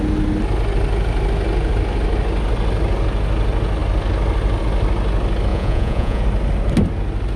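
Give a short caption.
Scania R truck's diesel engine idling steadily.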